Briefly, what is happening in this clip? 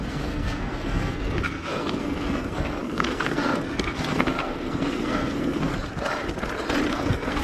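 Mountain bike riding a dirt trail, heard from a camera on the bike or rider: tyres rolling over dirt, the bike rattling and knocking over bumps, and wind on the microphone, with a steady low hum throughout.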